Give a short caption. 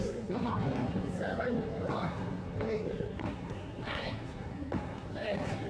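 Sneakers landing on a tiled hall floor in scattered thuds as a boy jumps through a footwork drill, mixed with indistinct voices.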